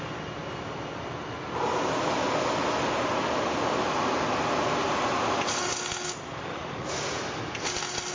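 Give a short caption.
Electric arc welding of a steel correction weight onto a forestry mulcher's rotor drum, to balance the rotor. It comes in several bursts of arc.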